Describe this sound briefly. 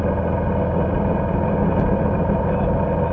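Golf cart driving along a paved road: a steady drivetrain hum with tyre noise.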